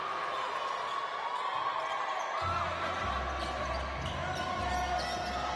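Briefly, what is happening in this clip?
Live basketball game sound: a ball being dribbled and bounced on a hardwood court, under a steady mix of players' and onlookers' voices. The background shifts abruptly several times as clips change.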